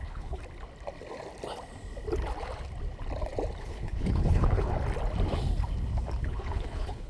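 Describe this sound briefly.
Wind noise on the microphone over water lapping against a plastic kayak hull, with a few scattered splashes from paddle strokes.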